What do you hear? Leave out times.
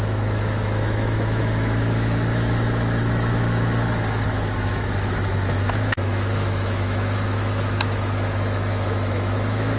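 Engine of a side-by-side off-road vehicle running steadily under way on a rough dirt track, its hum rising and falling slightly in pitch.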